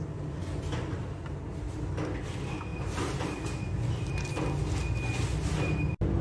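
Handling noises on a kitchen counter: cheese slices pushed across a plastic tray and a plastic cheese packet picked up, short rubs and rustles over a low steady hum. The sound drops out for a moment near the end.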